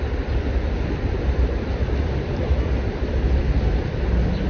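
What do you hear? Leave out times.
Steady rush of river current flowing past, with a low rumble underneath.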